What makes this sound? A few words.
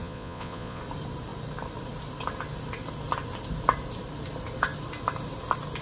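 frying onions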